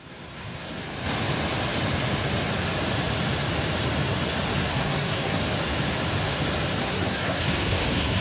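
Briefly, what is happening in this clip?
Small creek waterfall pouring over a weir.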